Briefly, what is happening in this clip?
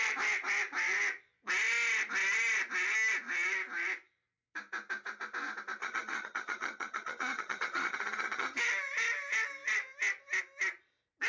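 Hand-held duck call blown by mouth in several loud runs of rapid quacks, with short pauses between them.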